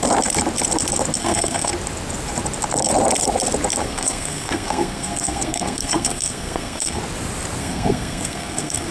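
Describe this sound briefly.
Irregular clicks, ticks and short rattling clusters over a faint steady hiss: a high-altitude balloon payload's camera and fittings knocking and creaking.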